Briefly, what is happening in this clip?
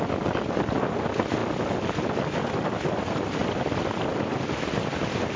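Loud, steady wind noise on the microphone over the rush and splash of water along the hull of a Weta trimaran sailing fast.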